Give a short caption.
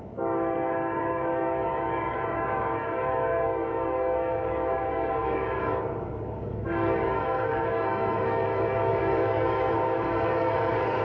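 Amtrak passenger locomotive horn sounding a chord in a series of long blasts and one short one, a long-long-short-long pattern that is repeated, growing louder as the train approaches.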